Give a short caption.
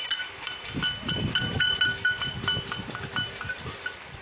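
Stainless-steel bowl beaten with a steel spoon.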